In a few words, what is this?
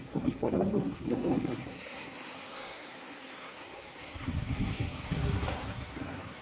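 birds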